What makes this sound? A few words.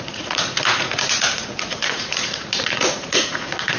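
paper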